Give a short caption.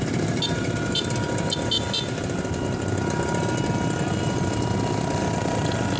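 A procession of old small motorcycles and mopeds riding past one after another, their small engines running steadily.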